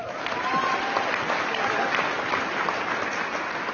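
Audience applauding, a steady clapping of many hands in a large hall.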